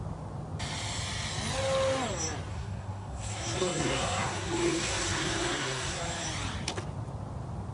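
Small brushless electric motor and propeller of a 3D-printed UMX Timber RC plane whining. It throttles up and back down briefly about two seconds in, then rises again and holds a steady pitch before dropping away just before seven seconds in, with a sharp knock as it stops.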